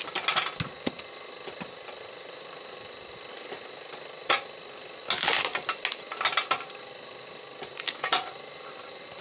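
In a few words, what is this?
firewood processor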